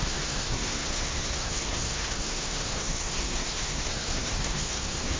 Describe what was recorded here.
Inside the forest as it starts to rain. The sound of the water drops on the tree leaves and pouring down the trunks and path. Wahlhausen, Wald, Regen, Innerhalb des Waldes als es zu regnen beginnt. Die Klänge der Wassertropfen auf den Blättern und wie sie die Baumstämme herunterlaufen. Wahlhausen, forêt, pluie, En forêt, alors qu’il commence à pleuvoir. Le son de l’eau qui goutte sur les feuilles des arbres et coule le long des troncs sur le chemin.